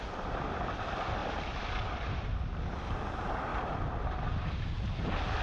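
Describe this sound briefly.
Wind buffeting a helmet-mounted camera's microphone during a downhill ski run, a steady low rumble. Over it.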